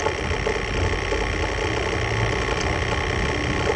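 2006 GMC Yukon V8 running at idle, heard at the throttle body with the intake duct off: a steady hum and air hiss with a few faint ticks.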